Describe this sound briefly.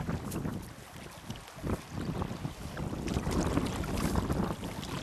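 Wind buffeting the camera microphone.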